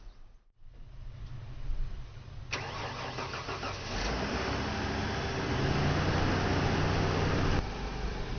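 Ford F-150's 4.9-litre inline-six, freshly rebuilt after a blown head gasket, starting up suddenly about two and a half seconds in and running, its pitch rising for a couple of seconds as it is revved before it settles back.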